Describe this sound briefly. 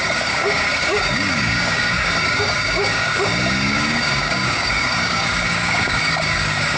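Water running from the push tap of a dog-park drinking fountain and splashing, with huskies lapping at the stream in short repeated laps.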